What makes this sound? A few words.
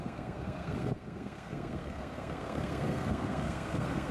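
airplane engine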